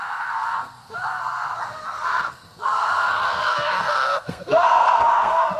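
A person screaming: a string of about five long, high screams with short gaps between them. Each scream starts with an upward swoop and then holds; the last one is the longest and fades out.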